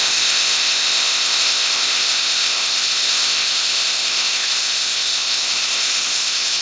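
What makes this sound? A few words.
plasma cutter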